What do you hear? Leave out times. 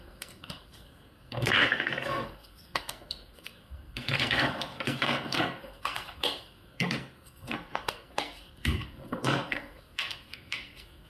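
Hard plastic toy pieces clicking and clattering on a wooden tabletop as they are sorted and stood upright, in irregular sharp clicks.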